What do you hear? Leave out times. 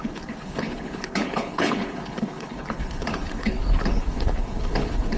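Pony walking in harness, pulling a cart along a gravel track: hooves and wheels crunch on the stones, with scattered sharp knocks and rattles from the cart.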